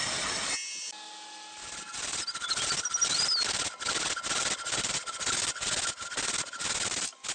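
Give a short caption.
Woodworking tools working hardwood in a series of short cuts: loud sawing and rubbing noise, some passages with a steady machine hum.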